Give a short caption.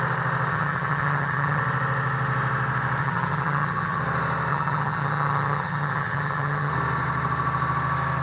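Detroit Diesel 6V53 two-stroke V6 diesel running at a steady speed.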